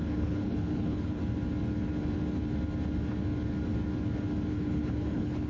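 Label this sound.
jet airliner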